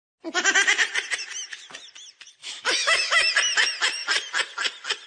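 A person laughing in two bouts of quick, rapidly repeated pulses, the second starting about two and a half seconds in and louder.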